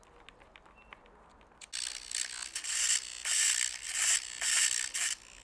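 Small RC servo whirring in short repeated bursts, about two a second, as its geared motor drives the glider's elevator pushrod back and forth. The bursts start about two seconds in, after a couple of faint clicks.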